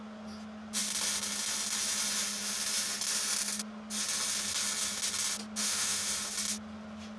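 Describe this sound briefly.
Hobart wire-feed welder laying short welding beads on steel frame tubing.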